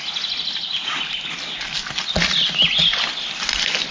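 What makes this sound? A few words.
birds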